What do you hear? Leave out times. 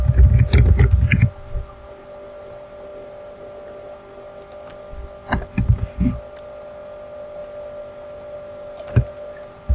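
Computer keyboard typing in a few short runs, clicky keystrokes with a dull thud under each, over a steady hum.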